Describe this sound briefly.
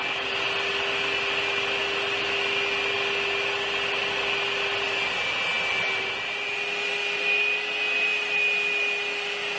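Hose-fed spray gun spraying wood finish onto a ladder: a steady hiss of air with a constant whine from the air supply.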